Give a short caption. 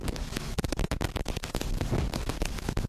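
Loud, continuous wind buffeting on the microphone, full of crackle, over the rush of a centre-console boat running at about 30 knots through a choppy sea.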